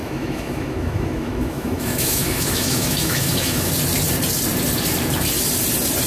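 Water running from a kitchen tap: a steady hiss that swells about two seconds in and stops abruptly near the end. A single click comes just before it, near the start.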